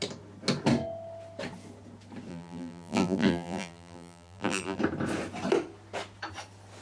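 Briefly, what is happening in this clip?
Metal clicks and clinks of a four-jaw lathe chuck being screwed onto the lathe spindle through a threaded adapter.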